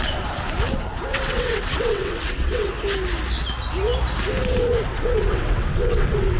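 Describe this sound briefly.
A pigeon cooing in phrases of several low coos, one phrase after another.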